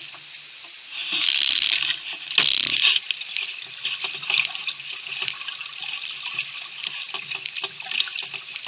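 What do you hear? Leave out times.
Kayak paddle working slow creek water.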